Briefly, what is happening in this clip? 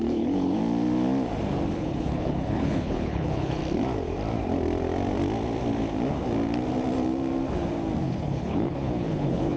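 Honda CRF450 motocross bike's single-cylinder four-stroke engine revving hard on the dirt track, its pitch climbing and dropping back over and over as the rider accelerates, shifts and rolls off into corners.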